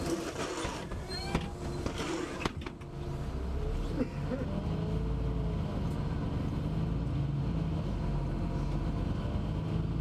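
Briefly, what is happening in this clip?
Interior sound of a LiAZ-5292.65 city bus driving: the engine and drivetrain drone steadily.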